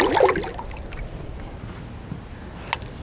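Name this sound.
water splash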